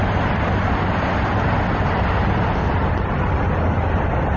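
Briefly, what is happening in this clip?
Steady road noise of a moving car.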